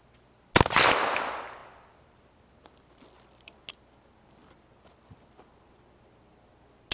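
A black-powder percussion revolver fires one shot about half a second in, with a long echoing tail. Faint clicks follow as the hammer is cocked, then near the end a single sharp snap of the hammer falling on a cap without a shot: a misfire. Insects call steadily in the background.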